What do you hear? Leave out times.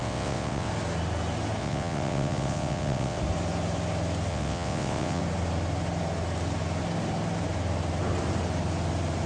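Heavy engines of concrete-placing machinery (a concrete mixer truck and a ride-on laser screed) running steadily.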